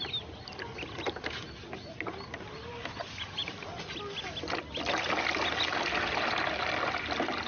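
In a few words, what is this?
pouring water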